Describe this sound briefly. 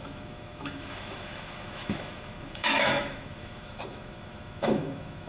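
Scattered metal clicks and clanks from a bandsaw rip fence's adjustment hardware being loosened and worked by hand to correct the fence for blade drift.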